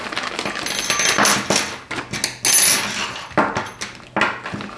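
Small metal hardware parts from an amplifier kit tipped out of a plastic bag and clinking onto a wooden tabletop, with the bag rustling. There are a handful of separate clinks, the loudest about two and a half seconds in.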